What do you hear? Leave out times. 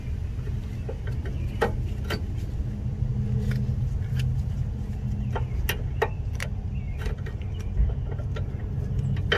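Pliers working a steel cotter pin in a ball-joint castle nut, straightening it: scattered sharp metallic clicks and ticks.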